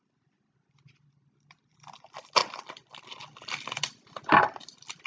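Plastic wrapping being torn and crinkled off a sealed deck of trading cards. The crinkling starts about two seconds in, with two louder crackles, one about halfway through and one near the end.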